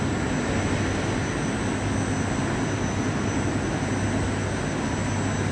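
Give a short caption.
Gas-fired thermal oil heater running with its burner lit, making a steady roar with a faint high-pitched whine over it.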